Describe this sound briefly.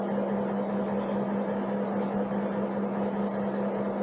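Steady electrical hum with an even hiss, holding one low pitch throughout.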